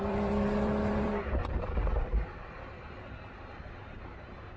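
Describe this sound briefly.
Toyota GR Supra's 3.0-litre inline-six exhaust, revving and accelerating in several short takes that cut abruptly: the pitch sweeps up and falls back.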